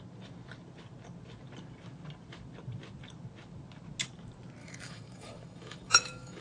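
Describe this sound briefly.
Close-up chewing of crunchy romaine Caesar salad, with soft wet mouth clicks.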